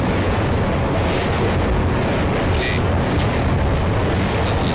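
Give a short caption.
Loud, steady rushing noise at every pitch with a low rumble underneath, like wind or a fan on the microphone, covering the recording.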